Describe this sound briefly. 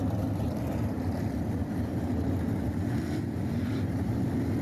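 Winged sprint car engines running together in a steady, loud drone, the pitch wavering slightly with no sharp revs or pass-bys.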